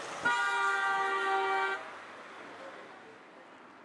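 A passing car's horn sounds one steady blast of about a second and a half, over the noise of the car going by close, which then fades away.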